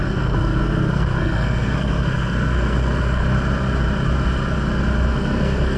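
ATV engine running at a steady, even throttle as the quad is ridden along a dirt trail.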